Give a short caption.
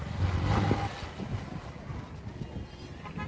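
Racing bullock carts galloping past on a gravel track.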